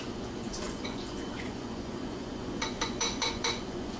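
Ladle scooping soup out of a metal stockpot into a bowl: faint liquid sounds, then a quick run of about five light clinks of the ladle against the pot about three seconds in.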